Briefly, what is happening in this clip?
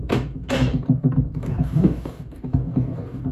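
Plastic case of an APC Back-UPS 1600VA being handled and pressed shut: irregular knocks, clicks and short scrapes of plastic, with a steady low hum underneath.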